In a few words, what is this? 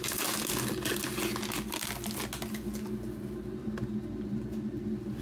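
foil wrapper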